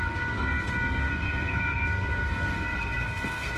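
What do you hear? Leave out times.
Freight cars rolling past at close range: a steady low rumble of wheels on rail with a steady high ringing of several tones held over it.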